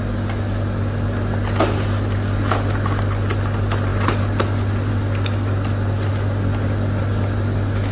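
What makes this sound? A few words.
copier cover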